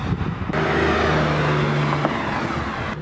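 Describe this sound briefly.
Porsche 911 Carrera 4S's 3.6-litre flat-six engine and exhaust in several drive-by passes, the pitch rising as the car accelerates past. The sound changes abruptly between passes.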